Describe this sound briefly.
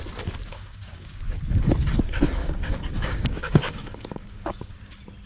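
A dog panting close by.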